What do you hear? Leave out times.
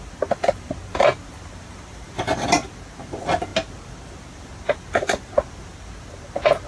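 Sparse small clicks and taps at uneven intervals.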